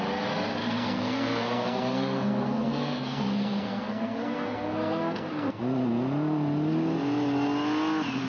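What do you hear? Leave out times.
Bilcross race cars driven hard through a bend, their engines revving up and dropping back again and again with gear changes as one car follows another.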